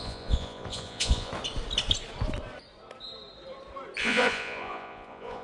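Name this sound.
basketball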